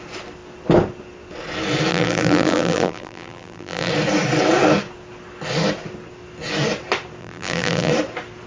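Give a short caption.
Knife blade sawing back and forth through taut nylon seat-belt webbing.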